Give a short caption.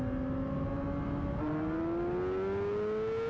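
Sport motorcycle engine accelerating hard through the gears.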